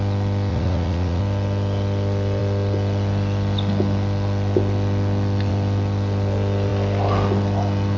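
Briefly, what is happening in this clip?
Steady low electrical mains hum, with faint scattered squeaks and taps of a whiteboard marker and eraser against the board.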